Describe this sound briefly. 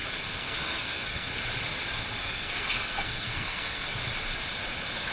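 Steady rushing of water in a cave stream, with a few faint splashes from feet wading through the shallow water.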